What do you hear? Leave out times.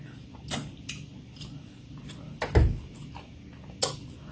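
Close-miked eating of fried chicken: a handful of sharp, separate crackles and mouth clicks as it is pulled apart and bitten.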